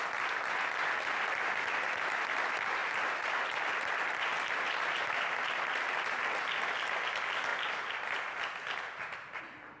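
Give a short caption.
Audience applauding.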